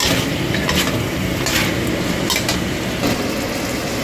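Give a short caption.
Chicken pieces sizzling in a hot wok while a metal wok spatula stirs and scrapes them, with frequent sharp clinks of the spatula against the wok.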